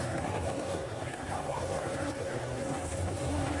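A steady low rumble with a constant droning hum, under faint chatter of people.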